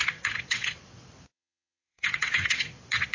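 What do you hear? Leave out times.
Typing on a computer keyboard: runs of quick keystrokes with short pauses between them.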